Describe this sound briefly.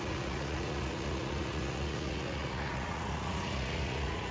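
Gas engine of a pressure washer running steadily.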